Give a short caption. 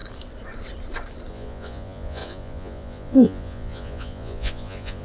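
Close-miked chewing and biting: a person eating rice, fried mackerel and chili sambal by hand, with wet mouth clicks and smacks throughout.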